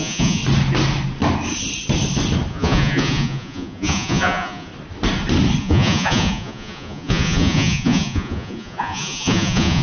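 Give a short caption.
Boxing gloves punching focus mitts in short combinations: repeated sharp thuds in irregular clusters.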